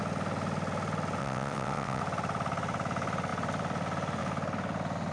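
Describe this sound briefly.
Mini combine harvester running steadily while harvesting rice: a constant engine hum with a steady higher whine above it.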